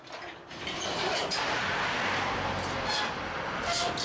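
Road traffic passing close by: from about a second in, a steady rush of tyres and engine rumble swells as a vehicle goes past, with a few light clicks on top.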